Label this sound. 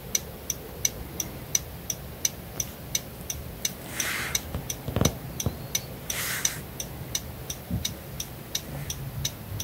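ticking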